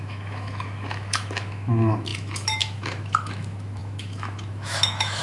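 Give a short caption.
Chopsticks clicking and scraping against a ceramic rice bowl as rice is shovelled into the mouth: scattered sharp clicks.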